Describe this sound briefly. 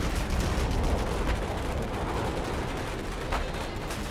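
Battle sounds: a continuous low rumble of distant gunfire and artillery.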